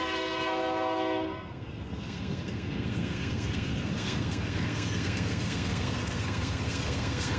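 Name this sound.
freight train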